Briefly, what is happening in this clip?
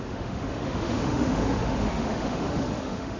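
Autorack cars of a freight train rolling past close by.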